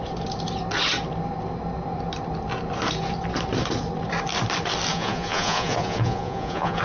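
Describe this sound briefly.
A sealed 2020-21 Upper Deck Trilogy hockey card box being torn open by hand and its packs taken out.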